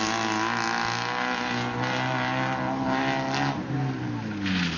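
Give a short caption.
Fiat Cinquecento rally car's engine revving hard as it accelerates through the gears, its pitch climbing and dropping several times at shifts and lifts, with tyres skidding on loose gravel through corners.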